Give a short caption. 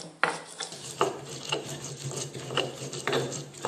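Stone pestle crushing and grinding shallots, garlic, red chillies and salt in a stone mortar (cobek). The sound is a quick series of stone-on-stone knocks and scraping rubs as the ingredients are pounded into a paste.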